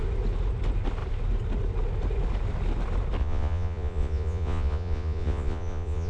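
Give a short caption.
Wind buffeting the microphone of a camera on a moving bicycle, over the rumble of tyres on rough tarmac, with frequent small knocks and rattles from bumps in the road.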